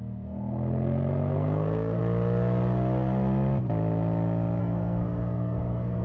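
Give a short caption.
2017 Yamaha MT-07's parallel-twin engine through a titanium Akrapovic exhaust with the dB killer removed. The note falls as the bike slows, holds steady through a long stretch of cruising.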